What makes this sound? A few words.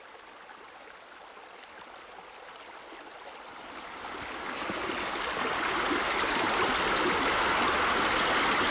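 water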